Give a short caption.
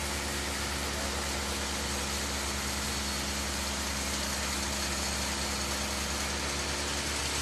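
Band sawmill running with a steady low hum.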